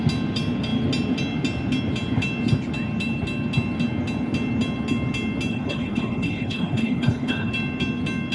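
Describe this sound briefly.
Railroad crossing bells ringing in rapid, evenly spaced strokes over the low rumble of a Long Island Rail Road M7 electric train pulling away.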